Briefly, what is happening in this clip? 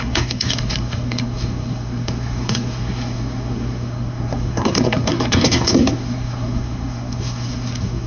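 Small hard plastic and metal parts of a Logitech G Pro Wireless mouse clicking and tapping as it is taken apart with tweezers and a screwdriver, tiny screws and plastic pieces set down on a rubber mat, in scattered taps over a low steady hum.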